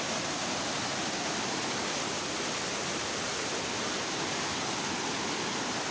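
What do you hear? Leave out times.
Muddy floodwater from a flooded stream rushing and churning over a concrete ledge.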